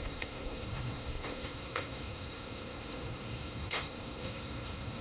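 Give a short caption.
Steady high chirring of insects, with scattered sharp knocks and taps from wooden battens being handled and fitted against the camper cabin's wall.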